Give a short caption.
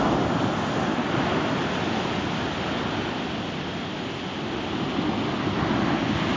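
Sea surf.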